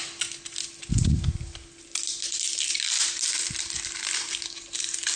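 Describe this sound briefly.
A microSD card's retail package being torn open by hand: irregular tearing and crinkling of the card backing and clear plastic blister.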